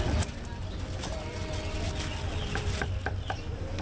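Knife chopping on a board in quick, even strokes, about four a second, starting a little under three seconds in, over a steady low hum.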